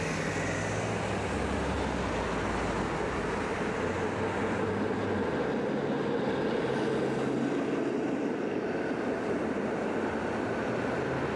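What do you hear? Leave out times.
PCC streetcar passing close by on street rails, a loud steady rumble of its wheels on the track with a low hum under it.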